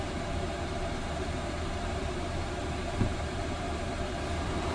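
Chinese diesel air heater running, its fan pushing a lot of warm air with a steady hum. A single light click comes about three seconds in.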